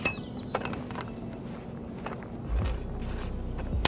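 Long-reach pole pruner snipping off the tip of a young walnut tree's leader in a heading cut: a sharp snap about a quarter second in, then several lighter clicks and rattles from the pruner's pulley and blade mechanism.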